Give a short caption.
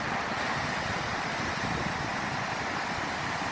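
Ocean surf breaking and washing up a sandy beach, a steady rushing noise that swells and eases as each wave comes in.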